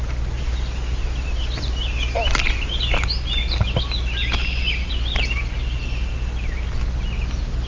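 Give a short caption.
Songbirds chirping and singing on and off, with a few sharp light clicks while a crappie is unhooked by hand.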